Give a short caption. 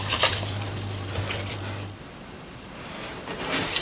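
Folded origami paper modules being handled and pressed together with glue: light paper rustling and crinkling.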